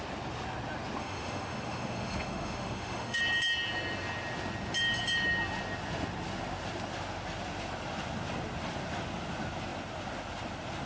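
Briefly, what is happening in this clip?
Lucy Fisher paddle steamer's stern paddle wheel churning the water, a steady rushing noise as the boat moves off.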